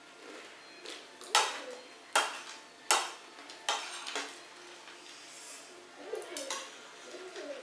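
Metal spoons clinking and scraping against ceramic plates while eating. Four sharp clinks come about three-quarters of a second apart, starting a little over a second in, followed by softer scrapes.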